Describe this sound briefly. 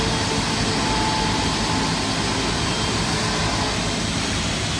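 Steady workshop machinery drone and hiss, even in level throughout, with a few faint held tones in it.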